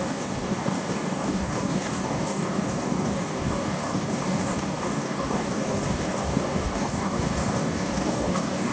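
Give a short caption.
A steady engine hum running on without change.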